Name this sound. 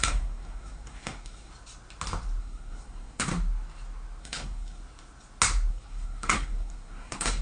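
trading cards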